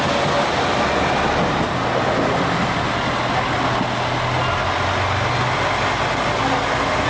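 Diesel engines of JR Shikoku 2000-series tilting express DMUs running at the station, a steady low drone with two small knocks, one about two seconds in and one about four seconds in.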